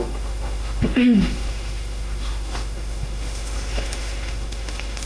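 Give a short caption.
Close-up eating sounds of crispy fried chicken: the crunchy breading being torn, bitten and chewed, with many small crackles and clicks.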